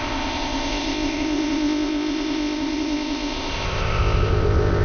A strange machine recorded at different positions in beerserk brewery
bassy, beerserk, brewery, industrial, machine, roar